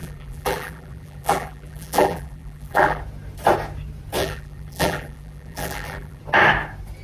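Kitchen knife chopping fresh mint leaves on a wooden cutting board, mincing them fine. About ten even knife strikes, a little under one a second, with one louder strike near the end.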